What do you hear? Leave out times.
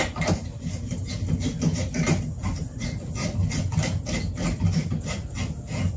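Light bulb being screwed into a ceiling light fixture: quick, irregular scraping and light clicking, over a steady low rumble from the running washing machine.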